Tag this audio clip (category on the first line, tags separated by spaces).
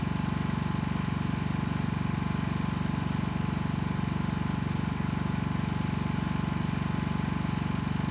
Sound effects > Other mechanisms, engines, machines
diesel generator machine